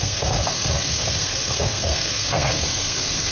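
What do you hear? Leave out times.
Diced carrots, onion and garlic frying in oil in a wok.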